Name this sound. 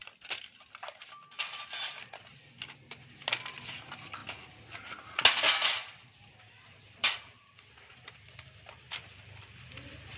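transformer laminations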